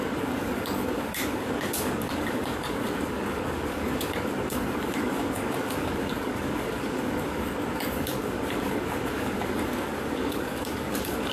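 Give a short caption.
Plastic camera body and its small parts clicking and clattering as they are handled and pulled apart by hand: scattered sharp clicks.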